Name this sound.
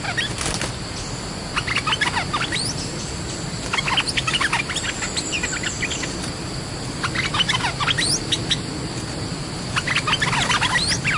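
bulbul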